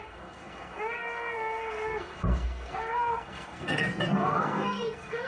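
A person singing long, drawn-out high notes, about a second each, with a single loud thump just before the middle.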